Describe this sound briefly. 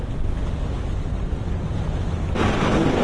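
Wind rumbling on the microphone over the wash of harbour water.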